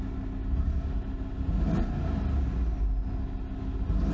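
Mercedes-AMG G63's 5.5-litre twin-turbo V8 being revved in a tunnel: a deep engine rumble that swells a few times.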